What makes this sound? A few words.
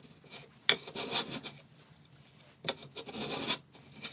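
sanding block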